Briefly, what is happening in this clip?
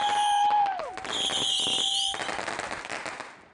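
Aerial fireworks going off in quick succession: a long run of sharp bangs and crackling bursts, one after another, with only brief gaps.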